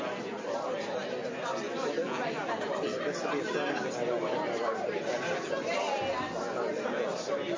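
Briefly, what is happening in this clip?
Many people talking at once in a large room: steady, overlapping chatter with no single voice standing out.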